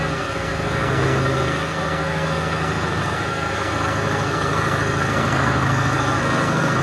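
Milling machine running steadily with its cutter machining a motorcycle wheel hub clamped on a rotary table: an even machine hum with a steady whirr and no pauses.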